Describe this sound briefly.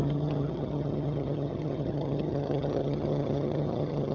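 Truck engine running steadily as the truck hauls a combine harvester along a dirt road.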